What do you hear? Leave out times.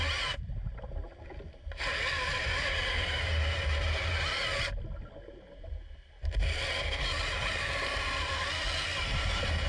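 Stanley CS-06 hydraulic chainsaw cutting a wooden piling underwater, a loud dense cutting noise heard through the water.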